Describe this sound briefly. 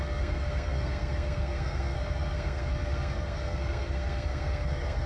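Union Pacific C44ACM diesel-electric locomotive idling steadily: a deep, unchanging rumble with a constant whine above it.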